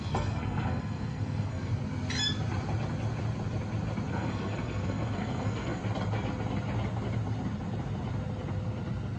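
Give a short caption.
Case CX350B excavator's diesel engine running steadily as the machine swings and travels, with a few sharp clanks spread through the sound.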